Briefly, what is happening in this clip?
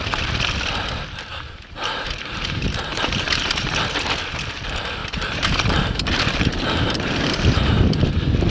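Mountain bike ridden fast down a rocky dirt trail: tyres crunching over gravel and rock and the bike rattling, a continuous rough noise that eases briefly a couple of times.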